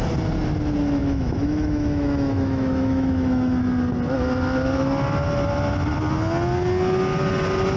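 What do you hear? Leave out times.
2008 Suzuki GSX-R600's inline-four engine at high revs under race riding, its pitch rising and falling through the corners, with a few abrupt drops in pitch as it changes gear. A dense low rush of wind and road noise runs under it.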